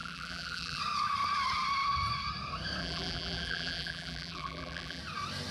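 BMW E39 M5's V8 engine running hard as the car drifts, with its tyres squealing on wet asphalt; the squeal gets louder about a second in and shifts pitch a couple of times.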